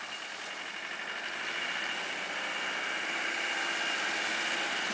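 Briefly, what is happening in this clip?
Land Rover Defender 90 engine running at low revs while the vehicle fords a shallow river, with water splashing around its wheels. It grows louder as it comes close.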